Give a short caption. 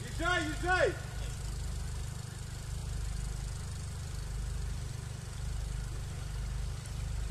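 An off-road jeep's engine running low and steady.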